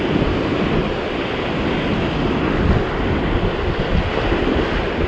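Sea surf washing and foaming over rocks at the shore, a steady rushing, with wind buffeting the microphone.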